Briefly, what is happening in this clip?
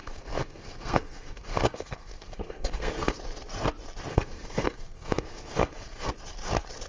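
Soft crushed ice being bitten and chewed in big bites.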